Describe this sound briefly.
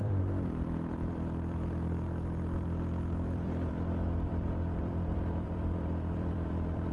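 CrossFire Korak 125cc motorcycle's single-cylinder engine pulling under throttle.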